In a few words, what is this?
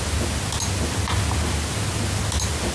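computer mouse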